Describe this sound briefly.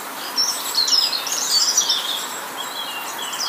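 Birds singing.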